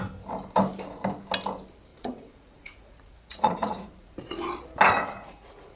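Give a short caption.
A metal spoon clinking and scraping against a cooking pan and a steel plate as thick curry is dished out: a string of irregular knocks and scrapes.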